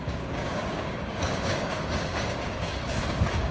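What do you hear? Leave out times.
TTC subway train running past on surface track, the steady noise of its wheels on the rails.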